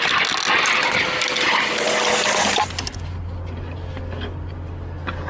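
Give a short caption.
Handling noise at the Kubota tractor's fuel filler: rustling and several sharp knocks as the filler funnel is pulled out.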